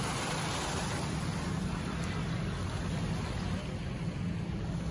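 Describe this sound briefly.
Sea waves washing in over a steady low rumble.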